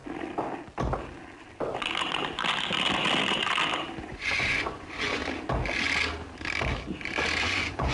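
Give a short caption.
Saws and tools working wood.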